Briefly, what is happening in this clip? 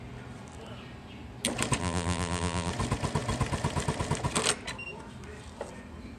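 Juki LK-1900BN computer-controlled bar-tacking sewing machine sewing a 24-stitch tack through heavy drapery at about 500 stitches a minute.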